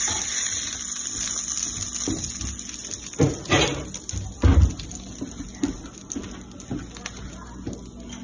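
Hamburger patty sizzling in oil in a stainless steel frying pan, a loud hiss at first that slowly tapers away. Several knocks and clinks of the pan and utensils come in the middle, the loudest about four and a half seconds in.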